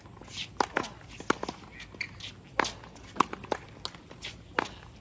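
Tennis ball being struck back and forth with rackets in a volley exchange on a hard court: a string of sharp pops at irregular intervals of about half a second to a second, with shoe steps on the court.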